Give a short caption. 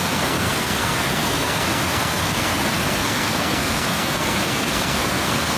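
Fast-flowing stream, white water rushing steadily.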